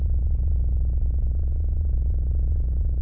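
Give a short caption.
Steady low drone of piston aircraft engines heard from inside the fuselage, with a fine even pulsing.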